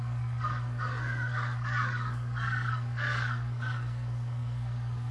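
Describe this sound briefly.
A steady electrical hum throughout.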